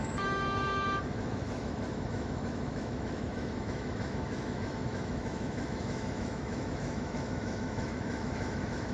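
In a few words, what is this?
train horn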